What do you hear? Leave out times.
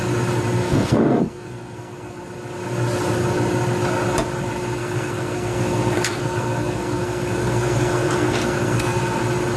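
Wood lathe spinning a pen blank while a hand-held turning tool cuts it, giving an uneven hissing cutting noise in strokes over the machine's steady hum.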